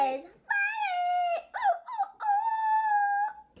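A high-pitched voice gives a short falling cry, then holds two long, high, steady notes of about a second each, with brief swoops between them.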